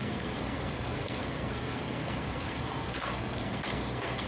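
Ice breaking off thawing, ice-glazed tree branches and raining down: a steady patter like rain, with several louder sharp clatters in the last second and a half.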